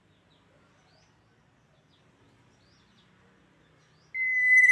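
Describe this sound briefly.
Black-naped oriole calling.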